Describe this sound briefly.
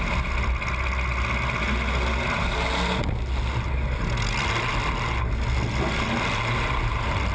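Demolition derby car's engine running loud and steady, heard close up from a camera mounted on the car, with a few brief revs.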